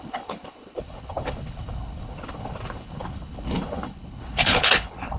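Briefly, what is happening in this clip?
Small metallic clicks and taps of parts being handled while the front brake cable is fitted to the brake arm on a Honda C90's front drum brake panel.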